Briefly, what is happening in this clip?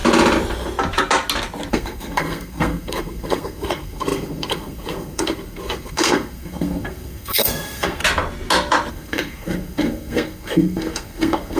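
Hands handling the metal casing of a Decent espresso machine: a run of small clicks and knocks, with a few sharp metallic strikes, three of which ring briefly.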